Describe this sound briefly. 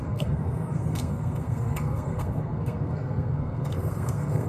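Chewing and gnawing meat off a barbecue pork rib: scattered small wet mouth clicks and smacks, over a steady low background hum.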